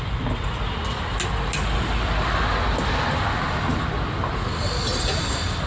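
Metal parts and loose bolts of a Mahindra Bolero alternator clinking against the workbench as it is taken apart: two sharp clinks about one and a half seconds in, a lighter one a little later, and a short run of small clinks near the end, over a steady low rumble.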